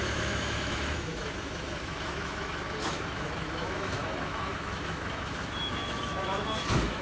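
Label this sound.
ambulance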